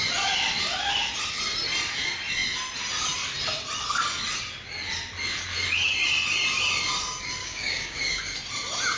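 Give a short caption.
Lories squealing and chattering: a steady run of high squeals and short rising calls.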